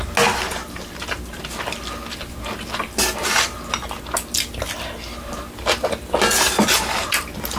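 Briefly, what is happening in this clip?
Cutlery clinking against bowls and dishes during a meal of pork-bone soup, with chewing in between. The clinks come at irregular intervals.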